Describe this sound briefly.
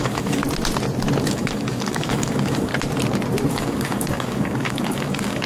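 Wood logs burning in a fireplace, crackling with irregular sharp pops and snaps over a soft steady hiss.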